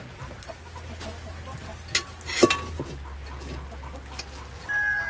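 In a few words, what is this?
rooster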